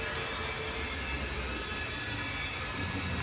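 A steady low rumble with faint humming tones underneath, with no distinct knocks or changes.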